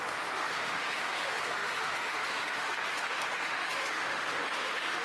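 Members of parliament applauding: steady, dense clapping from a large group.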